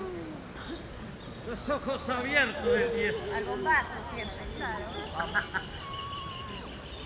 Pernambuco, Montevideo, Departamento de Montevideo, Uruguay - Montevideo - Uruguay - Stade du Cerro
Montevideo - Uruguay
Stade du quartier du Cerro
Entrainement de football - Ambiance
18 October, 15:00